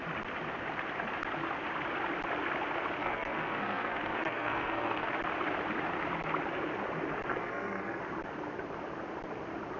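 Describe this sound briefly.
Water running down a small rock cascade.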